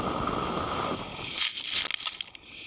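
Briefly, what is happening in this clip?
Snowboard sliding and scraping over packed snow, with wind blowing across a mounted action camera's microphone.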